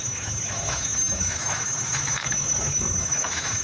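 Steady high-pitched insect trilling, with faint light taps or rustles about two and a half and three and a half seconds in.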